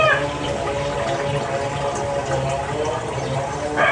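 Water being poured into a cooking pot, faint and even. A rooster starts crowing right at the end.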